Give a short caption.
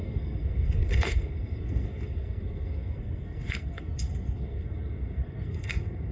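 Small hand trowel digging and scooping garden soil: a few short sharp clicks and scrapes.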